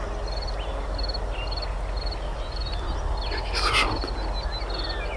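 Field ambience of an insect chirping in short, evenly repeated pulsed bursts, with a few scattered bird chirps. A brief louder rustle comes about four seconds in.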